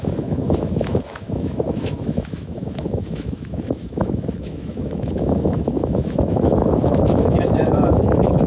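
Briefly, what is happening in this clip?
Footsteps walking across a dry, stubbly field, under a low, rising-and-falling rumble of wind on the microphone.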